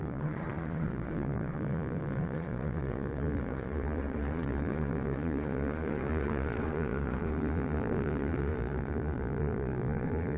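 Twin Honda 90 hp four-stroke outboard motors running under way, their propellers churning up wash behind the boat. The low engine rumble grows stronger about three seconds in.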